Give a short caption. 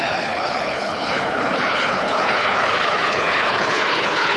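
Dassault Rafale C's twin Snecma M88 afterburning turbofans, loud and continuous through a display manoeuvre with the afterburners lit. The noise sweeps slowly in pitch as the jet moves across the sky.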